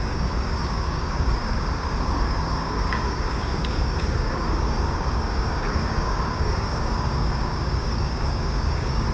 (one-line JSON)
{"title": "Brighton, MI raccoons, Winans Lake", "date": "2010-07-18 02:10:00", "description": "World Listening Day 7/18/10, 2:10 AM. Winans Lake, Brighton MI. Raccoons, Green Frogs, Air Conditioners, Traffic.", "latitude": "42.47", "longitude": "-83.83", "altitude": "266", "timezone": "America/Detroit"}